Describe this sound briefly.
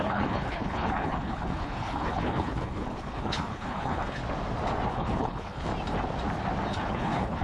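Busy downtown street ambience: steady motor traffic with passers-by talking.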